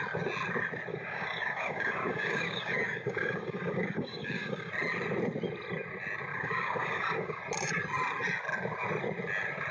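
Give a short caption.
A large flock of demoiselle cranes calling together: a dense, continuous chorus of many overlapping calls.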